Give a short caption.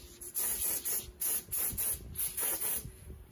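Compressed-air gravity-feed spray gun hissing as it sprays basecoat paint.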